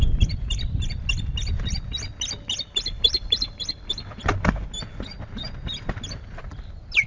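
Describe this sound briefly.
Ospreys calling in alarm at an intruder on the nest: a fast run of short, high chirps.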